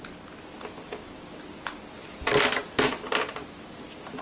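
Hard plastic LEGO parts clicking and rattling as hands fit wheels onto a LEGO train motor, with a few light clicks and then a short cluster of sharper clicks about two and a half seconds in.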